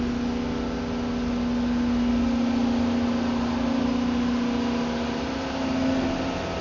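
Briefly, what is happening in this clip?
Volvo EC 300E excavator's diesel engine running steadily under hydraulic load as it dumps a bucket, swings and digs, its hum wavering a little in pitch.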